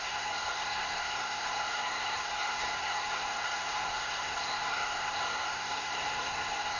Sound effects > Objects / House appliances
MACHAppl-Blue Snowball Microphone Hair Dryer, Turn On, Run, Turn Off, Low Nicholas Judy TDC
A hair dryer turning on, running at low and turning off.